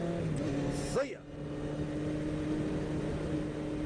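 1988 Honda CBR600F1 Hurricane's inline-four engine running at a steady speed while riding. A short rise and fall in pitch and a brief dip in level come just over a second in.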